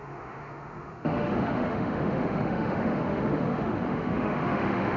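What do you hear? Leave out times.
Bedford truck engine pulling under load with tyre and road noise, its pitch rising as it accelerates. The sound fades down.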